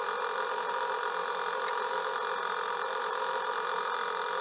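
Atlas metal lathe running at a steady speed with an even whine made of several fixed tones, while a starter bit in the tailstock drill chuck is fed into the spinning aluminum blank to spot a centre hole.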